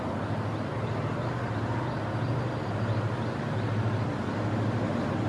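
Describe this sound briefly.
Diesel locomotive D.4530 approaching with an express train: a low, pulsing engine rumble that grows slowly louder.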